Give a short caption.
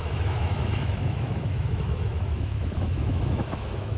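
Jet airliner's engines running, a steady low rumble under a hiss.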